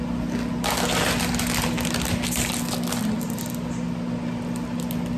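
Crinkling of a plastic tortilla-chip bag being handled, loudest for a couple of seconds about half a second in and again briefly near the end. An air conditioner hums steadily underneath.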